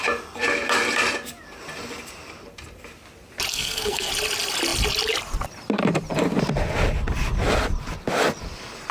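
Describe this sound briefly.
Liquid pouring and splashing into a plastic tank as a garden hose fills it with water. It comes in several short takes that start and stop abruptly.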